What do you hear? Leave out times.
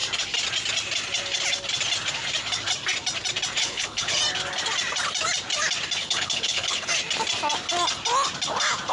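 Herons calling at the nest: a rapid, steady ticking chatter.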